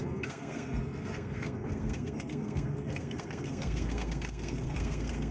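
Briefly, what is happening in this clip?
Heavy industrial crushing machine running with a steady engine drone, while the material fed into it breaks with a rapid run of cracks and snaps.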